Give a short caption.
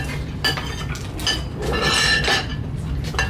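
Metal spoons and forks clinking against ceramic plates and bowls as people eat.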